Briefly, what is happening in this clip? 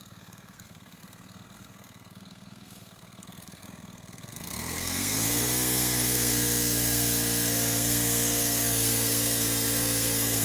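A Makita MM427 26cc four-stroke brushcutter engine on a test run.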